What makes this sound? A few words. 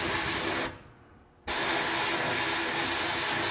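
sandblaster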